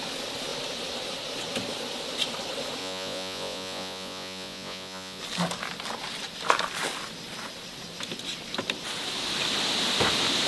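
Wooden fruit crates knocking and scraping as they are stacked in the back of a van, a few short knocks in the middle. A steady high hiss comes up near the end.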